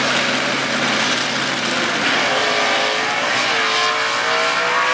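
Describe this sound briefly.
Stock Eliminator drag race car engines running loudly.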